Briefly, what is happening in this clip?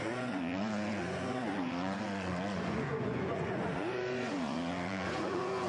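Several 250 cc motocross bikes racing, their engines revving and easing off again and again so that the pitch rises and falls, with more than one engine heard at once.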